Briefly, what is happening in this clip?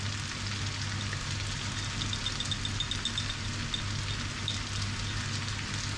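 Onions, chickpeas and sea samphire frying in a pan with a steady sizzle.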